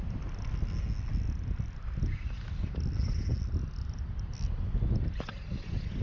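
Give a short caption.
Wind buffeting the microphone in uneven gusts, a heavy low rumble.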